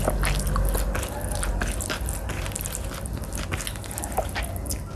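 Close-miked chewing of a mouthful of rice and mashed vegetable bharta: a steady run of wet clicks and smacks, louder in the first second or so.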